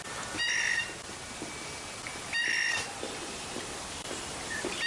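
Three short, high animal calls about two seconds apart, each a brief steady cry.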